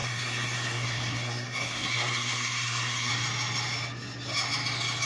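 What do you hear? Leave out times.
Bandsaw running with a steady hum while its blade cuts through a wooden blank in four stretches.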